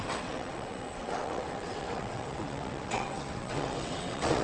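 Car assembly-line machinery running: a steady mechanical rumble with a few sharp metallic clanks, one about three seconds in and a louder one near the end.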